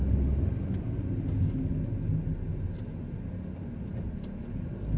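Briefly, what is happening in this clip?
Car being driven on a mountain road.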